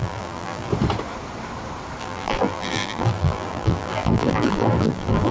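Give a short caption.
Puppies scrambling and play-fighting on a hollow plastic hippo-shaped sandpit. Paws and claws knock and scrape irregularly on the plastic lid, with puppy growls and yaps now and then.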